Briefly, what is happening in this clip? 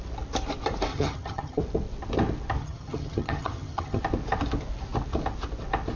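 Small metal and wooden clicks, taps and scrapes as the plate film holder is worked out of the back of an Ihagee Patent Duplex folding plate camera.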